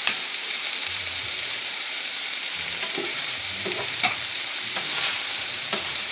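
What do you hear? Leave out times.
Beaten eggs sizzling on a Blackstone E-Series indoor electric griddle: a steady frying hiss with a few sharp ticks scattered through it.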